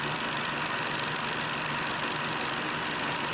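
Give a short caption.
Steady, unchanging engine noise of a column of armoured vehicles driving past, heard through the hiss of an old film soundtrack.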